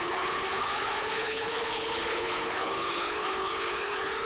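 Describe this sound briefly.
Racing motorcycles passing at speed on the circuit, several engine notes overlapping and climbing steadily in pitch as they accelerate.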